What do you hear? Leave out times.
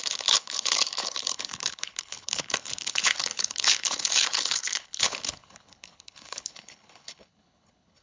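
Foil wrapper of a Pokémon card booster pack being torn open and crinkled by hand.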